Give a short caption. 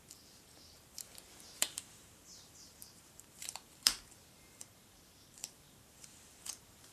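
Scattered sharp clicks, taps and knocks of a hand tool and gloved hands working on a small pneumatic cart tyre during a plug repair with a vulcanizing strip, irregular and spread over the whole stretch.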